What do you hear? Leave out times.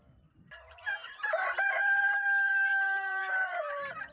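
Roosters crowing.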